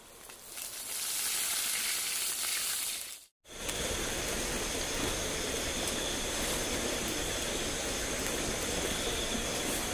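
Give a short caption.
Heavy rain pouring down in a steady rushing hiss, broken by abrupt cuts.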